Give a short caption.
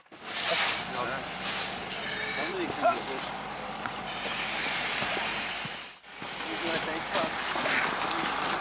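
Indistinct voices of a group of people working outdoors.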